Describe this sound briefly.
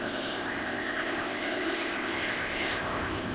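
Twin jet engines of a United Boeing 737-900 airliner on short final.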